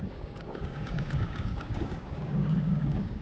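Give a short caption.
Wind buffeting the microphone over choppy sea water.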